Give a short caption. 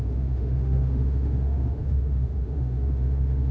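Car engine and exhaust running at low speed, heard from inside the cabin as a deep, steady rumble.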